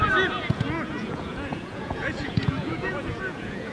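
Distant shouting and calling of players and spectators around a grass football pitch, with a couple of short thumps, one under a second in and one past halfway.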